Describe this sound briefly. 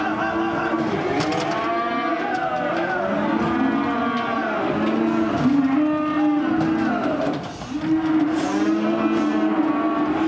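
Many calves mooing and bawling at once, their calls overlapping almost without a break, with occasional short knocks among them.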